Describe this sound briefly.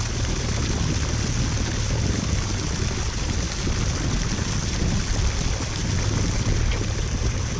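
Steady rushing noise of flowing water with a low rumble.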